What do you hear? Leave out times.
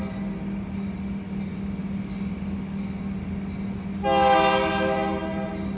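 Union Pacific diesel locomotive's air horn sounding four blasts for a road crossing.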